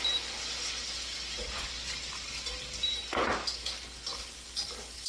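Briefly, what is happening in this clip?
Vegetables sizzling in a wok-style frying pan as they are stirred.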